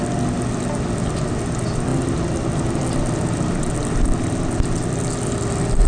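Saucepan of water boiling on a gas stove: a steady bubbling rumble, with a few low thumps in the second half.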